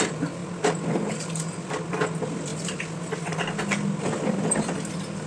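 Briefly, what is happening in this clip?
Small clay diyas knocking and clinking against one another and against a plastic colander and bowl as they are washed in water, many short irregular knocks throughout, over a steady low hum.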